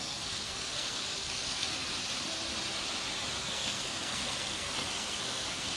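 Waterfall plunging into a rock pool: a steady, loud rush of falling water that grows a little louder about one and a half seconds in.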